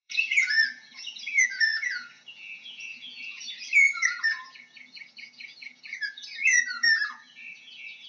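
An oriole singing: a busy, varied run of quick chirps, trills and sliding whistled phrases, with louder bursts and quieter twittering between them, starting just under half a second in.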